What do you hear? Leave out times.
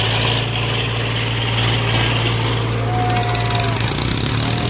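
Diesel tractor engines running hard in a chained tractor tug-of-war.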